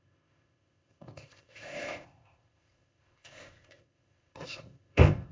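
Ice cubes dropped from an ice bucket into a metal cocktail shaker tin in three separate clattering bursts, then one sharp metallic smack near the end as the two shaker tins are pushed together to seal.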